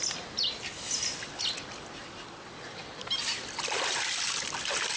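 A big carp swimming off from a hand release in shallow river water, its tail splashing loudly from about four seconds in.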